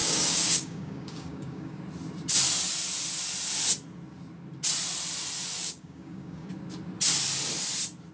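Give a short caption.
HVLP spray gun spraying acrylic primer.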